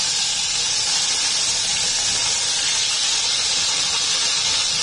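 Marinated hilsa fish steaks frying in a pan of shallow hot oil: a steady sizzling hiss while more steaks are laid in.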